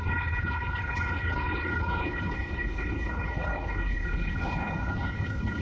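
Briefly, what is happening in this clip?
A VIA Rail passenger train led by a P42DC diesel locomotive rumbling by at low speed.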